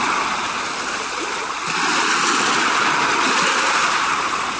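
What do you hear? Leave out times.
Ocean surf.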